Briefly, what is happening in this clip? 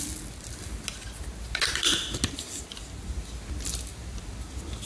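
Plastic toy containers handled with a few sharp clicks.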